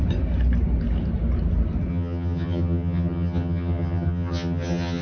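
Close-miked chewing of stewed pork hock and rice, eaten by hand. A few sharp little clicks are scattered through it, over a steady low hum.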